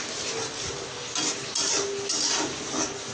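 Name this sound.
stirring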